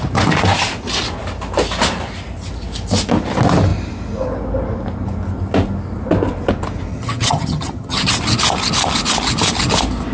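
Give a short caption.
Handling noise from a rubber bicycle inner tube and a plastic mini pump being moved about: irregular clicks, knocks and rubbing.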